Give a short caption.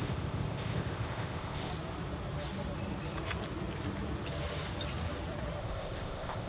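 Insects droning steadily on one high pitch, over a low background rumble.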